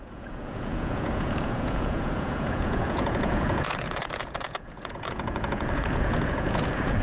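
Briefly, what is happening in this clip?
Jeep Wrangler driving over a rough dirt trail: the engine runs under continuous crunching and scraping of tyres on rocks and gravel, with many knocks and rattles and a few sudden brief dips in the noise.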